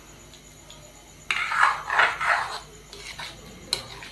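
Wooden spoon stirring thick soup in an aluminium wok, scraping and knocking against the pan: a run of scrapes about a second in, then a few lighter taps and a sharp click about three and a half seconds in.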